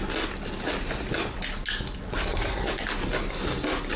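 Chewing and mouth sounds of people eating chicken salad and lettuce with their hands, with soft scattered clicks and small crunches.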